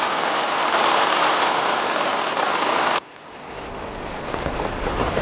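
Heavy rain falling as a steady hiss. About three seconds in it cuts off abruptly to a much quieter rain sound, which slowly grows louder again.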